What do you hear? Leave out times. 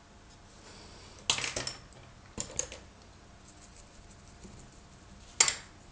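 Small clicks and taps of face-painting tools being handled in a near-silent room.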